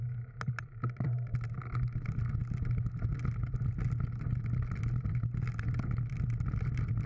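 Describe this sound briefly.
Mountain bike riding down a dirt and stony forest trail, heard from a handlebar-mounted action camera.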